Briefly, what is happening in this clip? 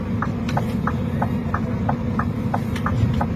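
Low steady hum of a vehicle's engine idling.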